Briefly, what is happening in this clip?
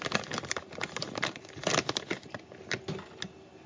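Wire whisk beating batter in a ceramic bowl: a fast run of clicks as the tines hit the bowl.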